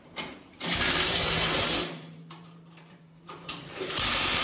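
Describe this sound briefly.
Scattered knocks and clatter of metal work.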